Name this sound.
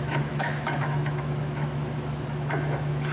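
bolt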